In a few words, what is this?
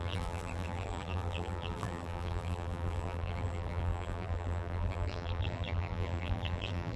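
birds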